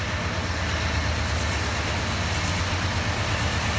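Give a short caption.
Approaching CSX freight train's lead diesel-electric locomotives, a GE ES44AC (CSX class CM44AC) and a GE C44-9W (CW44AC), working under power, smoke at their stacks. Their deep steady engine rumble grows louder as they draw near.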